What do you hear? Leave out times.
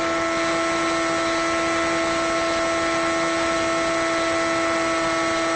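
Electric motor and propeller of a Skywalker FPV plane running at steady cruise power, heard from on board as one steady drone with overtones over a constant hiss.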